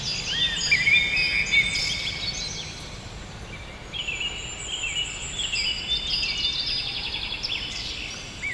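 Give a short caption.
Several songbirds singing at once: a dense chorus of chirps, trills and whistles, with two short lulls.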